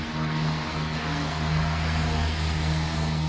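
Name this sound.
vehicle engine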